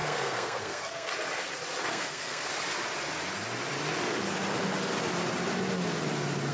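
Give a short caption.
Land Rover Defender 90 P300's 2.0-litre turbocharged four-cylinder petrol engine revving up and down under load as the SUV drives through a muddy, water-filled rut, with a steady rush of mud and water splashing under the tyres.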